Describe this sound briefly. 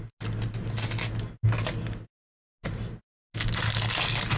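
Foil trading-card pack wrappers being torn open and crinkled by hand, in spells of crackling over a low electrical hum, with the sound cutting to dead silence several times in between.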